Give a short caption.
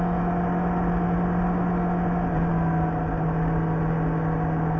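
Sportbike engine heard from the bike itself while riding, over wind noise.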